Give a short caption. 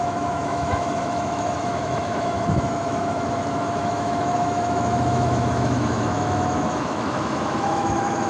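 Sur-Ron X electric dirt bike under way: the electric motor and belt drive whining.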